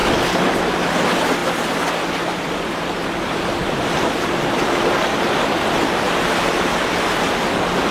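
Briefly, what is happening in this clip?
Steady rush of surf and wind, with the faint drone of outboard boat engines running through the chop.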